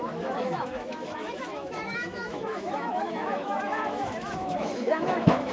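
Crowd chatter: many people talking at once, overlapping voices with no single speaker standing out, and one sharp knock near the end.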